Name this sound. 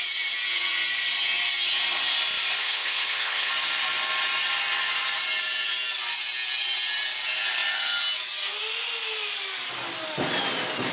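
angle grinder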